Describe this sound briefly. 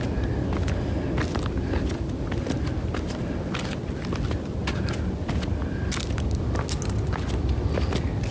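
Footsteps going down a steep stone-paved trail.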